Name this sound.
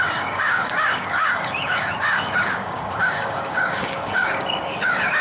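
animal call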